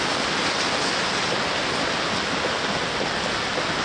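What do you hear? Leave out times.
Steady rain falling on the tent's fabric roof, heard from inside, with a few faint ticks of single drops.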